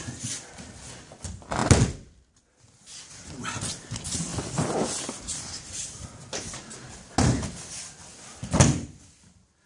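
Bodies slamming onto tatami mats as partners are thrown and break their fall: three heavy thuds, one about two seconds in and two close together later, with scuffling on the mat between.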